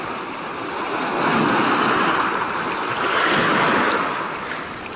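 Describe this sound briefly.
Sea waves washing in.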